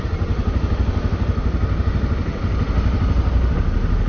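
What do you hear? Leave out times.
Motorcycle being ridden along, its engine running with a steady note and the rumble of the ride underneath.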